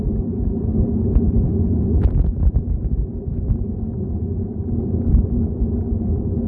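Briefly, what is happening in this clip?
Steady rumble of a bicycle rolling along an asphalt street, heard from a camera mounted on the moving bike, with scattered small knocks and rattles from bumps in the road.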